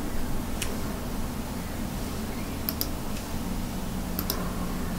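Several faint computer mouse clicks, mostly in quick pairs, spaced a second or two apart, over a faint steady low hum.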